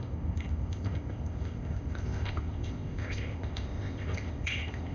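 A person biting into and chewing food close to the microphone, a run of small mouth clicks with a sharper click about four and a half seconds in, over a steady low hum.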